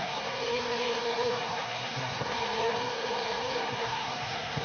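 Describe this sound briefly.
Small electric seed grinder running steadily, grinding flaxseed and chia seed together: a continuous motor whine that wavers slightly in pitch.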